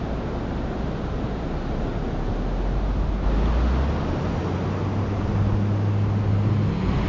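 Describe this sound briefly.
Ocean surf and wind on the microphone.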